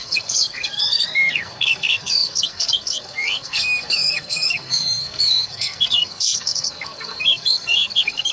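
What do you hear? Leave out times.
Forest birdsong.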